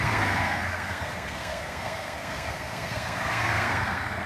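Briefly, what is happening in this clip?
East Midlands Railway High Speed Train with Class 43 diesel power cars running through the station at speed without stopping.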